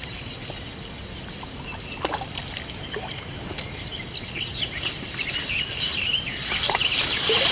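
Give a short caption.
Birds singing in spells over faint outdoor ambience, with scattered clicks.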